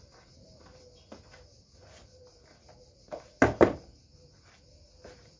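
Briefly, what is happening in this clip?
Crickets trilling steadily, with scattered knocks and clatter of things being moved and set down.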